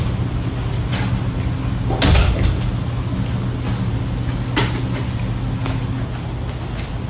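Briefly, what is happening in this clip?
A greenhouse door and a carried plastic bucket: a few knocks and clunks.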